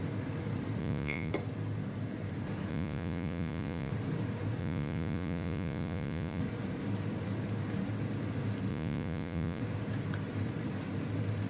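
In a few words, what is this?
gas stove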